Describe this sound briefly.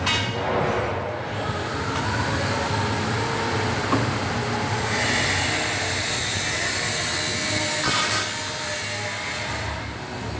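Power tool running on steel.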